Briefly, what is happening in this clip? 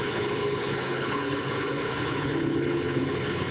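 Stock car engines running and revving up and down, several at once, their pitches rising and falling over each other.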